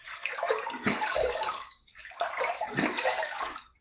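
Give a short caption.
Water splashed onto the face from cupped hands at a sink, rinsing off shaving lather after the last razor pass.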